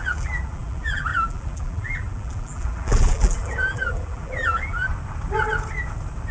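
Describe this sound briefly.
Small birds chirping and calling over and over in short hooked notes, over a low steady rumble.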